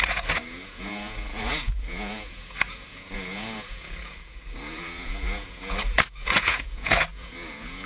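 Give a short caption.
Dirt bike engine heard from the rider's helmet, revving up and down over and over as the throttle is worked along a tight trail. Sharp bursts of noise from brush and bumps break in several times.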